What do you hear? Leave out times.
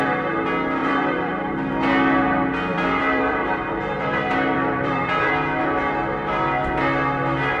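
Church bells of a five-bell peal, tuned D♭, E♭, G♭, A♭ and B♭, swinging together in full ring. Their strokes overlap in a dense, continuous stream, each one ringing on.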